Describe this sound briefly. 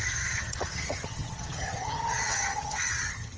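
Crows cawing.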